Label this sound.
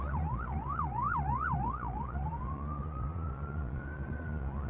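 siren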